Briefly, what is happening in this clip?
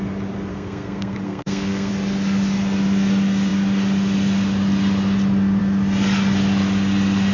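A steady low mechanical hum.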